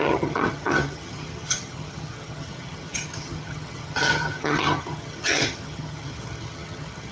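Soft, short rustles of polypropylene crochet thread and fingers handling a small crocheted flower while fastening off the yarn end: a few near the start and three more past the middle.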